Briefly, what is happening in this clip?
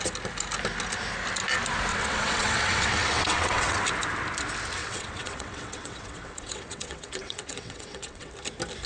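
Ratchet and socket tightening 10 mm bolts in the air intake box, giving light irregular clicks.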